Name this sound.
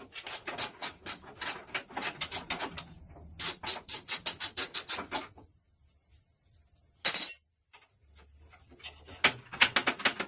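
ratchet wrench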